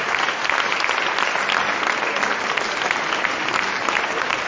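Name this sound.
applause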